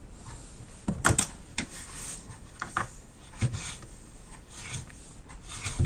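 A small kitchen knife cutting on a wooden chopping board: a few quiet, irregular knocks as the blade meets the board, with a small cluster about a second in and a few single knocks after.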